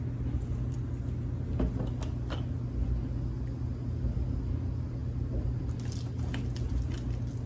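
A soapy, dripping wet sponge squishing and wiping on a truck's front end, with a few soft clicks and wet crackles, over a steady low hum.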